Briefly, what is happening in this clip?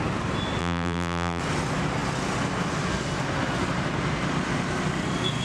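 Steady road traffic noise from passing vehicles, with a low engine rumble underneath.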